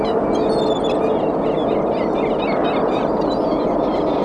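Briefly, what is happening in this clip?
Outdoor ambience: many short bird calls over a steady hiss.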